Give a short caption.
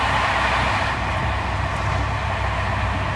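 Steady running noise of a passenger train heard from inside the coach: the wheels rolling on the rails with a low rumble that holds even throughout.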